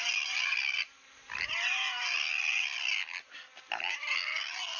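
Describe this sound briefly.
Young pig squealing in distress as it is grabbed and lifted by its legs.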